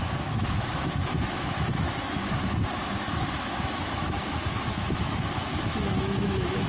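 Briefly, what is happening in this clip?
Steady background noise with an uneven low rumble throughout.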